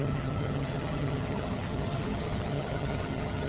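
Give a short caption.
A Scania OmniCity city bus heard from inside while driving: its Scania DC9 five-cylinder diesel and ZF 4HP 502 automatic gearbox running under way over a steady rush of road noise.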